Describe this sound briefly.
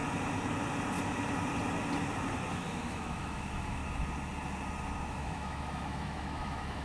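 Hyundai wheel excavator's diesel engine working under hydraulic load.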